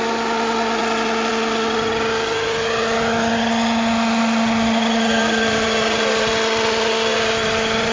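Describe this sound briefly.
Radio-controlled scale Eurocopter EC-120B model helicopter flying, its engine and rotor giving a steady, loud pitched hum.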